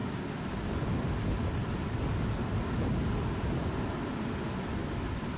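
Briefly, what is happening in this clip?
75-ton-class kerosene and liquid-oxygen rocket engine firing steadily in a long-duration hot-fire test, a continuous even rumble heard from afar.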